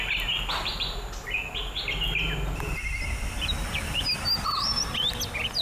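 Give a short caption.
Outdoor garden ambience with birds chirping and calling.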